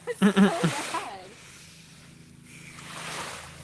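A person's voice in the first second or so, then a soft rush of water splashing at the shoreline, swelling about three seconds in and fading again.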